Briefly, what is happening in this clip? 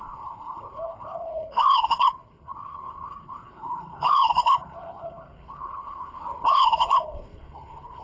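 Zebra dove (local perkutut) cooing.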